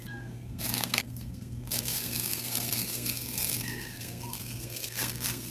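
Baking paper being peeled off a sticky slab of Turkish delight, and a plastic glove crinkling, in several short rustling bursts over a steady low hum.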